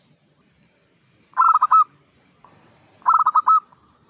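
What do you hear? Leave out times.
Local-type zebra dove (perkutut) cooing.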